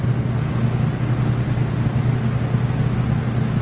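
Steady low hum with an even background hiss, unchanging throughout.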